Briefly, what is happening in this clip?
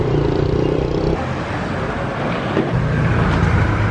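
City street traffic.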